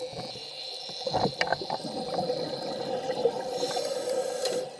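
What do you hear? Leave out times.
Scuba diver breathing on a regulator underwater.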